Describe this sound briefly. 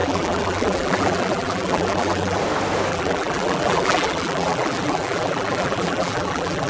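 Shallow mountain stream running over rocks: a steady rush of water, with a few light splashes from a person wading and working her hands in the water.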